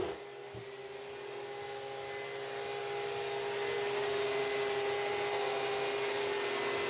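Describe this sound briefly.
Renault V8 Formula 1 engine in a Red Bull Honda showcar running: a few quick blips of the throttle.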